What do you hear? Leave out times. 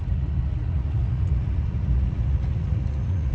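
Steady low rumble of a vehicle driving along a dirt and gravel road, heard from inside the cab: engine and tyre noise, with a few sharp clicks.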